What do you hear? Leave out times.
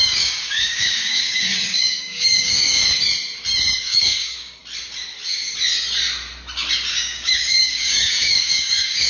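A roomful of small parrots, conures and lorikeets, calling over one another in a continuous din of shrill squawks and screeches.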